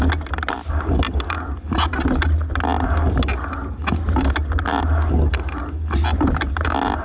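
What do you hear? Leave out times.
Racing single scull under way: water rushing along the hull over a steady low rumble, with knocks and clicks from the oars and sliding seat.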